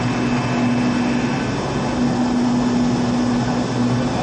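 H-beam assembly, welding and straightening machine running with its conveyor advancing the beam: a steady machine drone with a constant low hum.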